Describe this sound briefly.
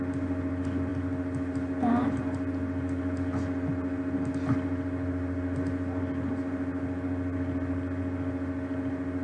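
Steady electrical hum made of several constant tones over a low drone, the background noise of a computer screen recording.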